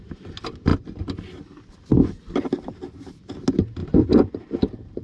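Irregular clicks and knocks of hands, tools and parts being handled in a mini excavator's engine compartment. The strongest knocks come about two seconds in and again between three and a half and four and a half seconds in.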